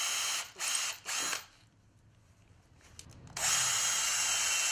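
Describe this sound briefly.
Cordless drill-driver driving screws into pallet wood.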